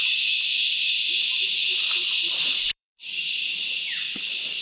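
Steady high-pitched chorus of forest insects, broken by a moment of silence about three seconds in.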